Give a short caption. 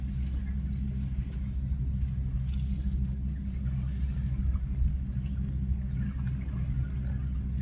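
Boat engine running steadily at low speed, a low even rumble with a constant hum.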